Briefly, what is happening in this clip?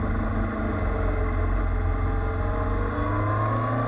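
Kawasaki Z800's inline-four engine heard from onboard on a track lap. The revs climb and drop again several times as the bike accelerates out of corners and slows into them, with wind noise over the bike.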